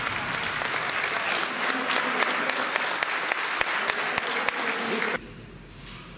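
Audience in a sports hall applauding a successful heavy lift, dense clapping that cuts off suddenly a little over five seconds in.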